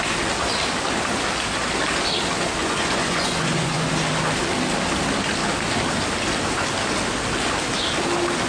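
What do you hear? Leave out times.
Steady rain falling, a constant even patter.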